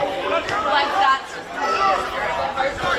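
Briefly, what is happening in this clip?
Indistinct chatter of several people's voices, with no words clear enough to make out.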